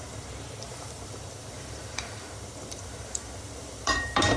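Chhena balls deep-frying in oil in a metal kadai: a steady faint sizzle with a few small pops. Near the end a metal spatula clatters against the kadai twice, the first strike ringing briefly.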